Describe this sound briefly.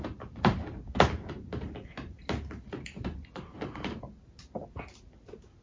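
A cat's claws scratching at and catching on a vinyl punching bag: a run of irregular scrapes and taps, with a few louder knocks as the cat climbs up the bag.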